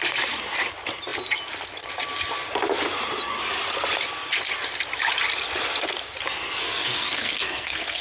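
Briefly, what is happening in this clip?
Fresh fish being handled by hand and dropped into a bucket and crates: irregular wet clicks, slaps and small splashes over a steady hiss.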